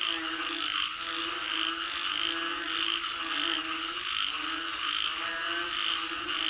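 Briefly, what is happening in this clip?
A dense chorus of frogs croaking, many overlapping pulsed calls repeating without a break. A steady high-pitched whine runs underneath throughout.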